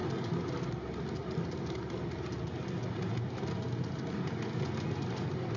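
G-scale model freight cars rolling past on garden-railroad track: a steady low rolling rumble with a fast, even run of wheel clicks over the rail joints.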